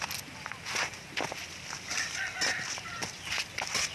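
A hoe blade chopping and scraping into dry, hard soil to fill a planting hole: a series of short sharp knocks, the loudest about one and a half seconds in.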